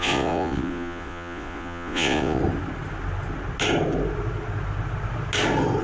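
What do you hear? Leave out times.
A kitchen knife cutting through a block of paneer on a plate.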